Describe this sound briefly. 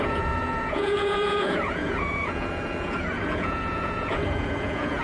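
Stepper motors of a CNC plasma table drive the gantry and torch head through a dry test run with the torch off. They make a whine that jumps between steady pitches as each move changes speed and direction.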